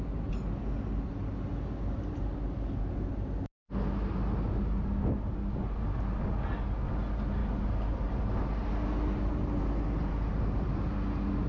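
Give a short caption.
Diesel tractor engines running steadily, with strong wind rumble on the microphone.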